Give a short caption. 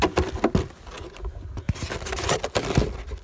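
Footsteps crunching and scraping in snow on a frozen lake, in irregular bursts.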